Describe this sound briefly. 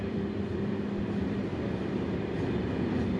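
CFL Serie 2000 electric multiple unit running on the rails.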